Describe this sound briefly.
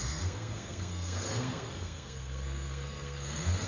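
The freshly rebuilt 2-litre straight-six of a 1967 Triumph Vitesse Mk1, on twin carburettors, revved up and down again and again by hand at the throttle linkage.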